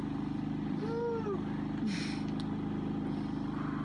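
An engine runs steadily throughout as a low, even hum. About a second in there is a short, high, rising-then-falling whine, and about two seconds in a brief breathy hiss.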